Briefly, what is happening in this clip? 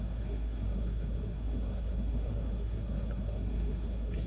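2016 Audi TT's 2.0-litre turbo engine idling in Park, a steady low rumble heard inside the cabin.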